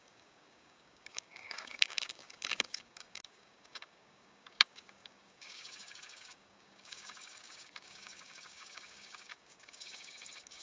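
Clicks, taps and clinks as the cut glass test tube is handled, with one sharp click about five seconds in. After that come three stretches of steady, high, hissing rasp, each one to two and a half seconds long.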